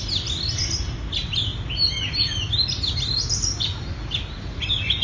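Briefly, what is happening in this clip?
Oriental magpie-robin singing.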